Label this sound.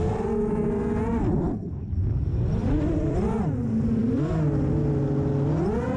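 quadcopter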